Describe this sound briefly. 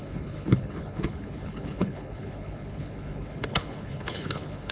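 Light metallic clicks and knocks of small parts and a Phillips bit being handled.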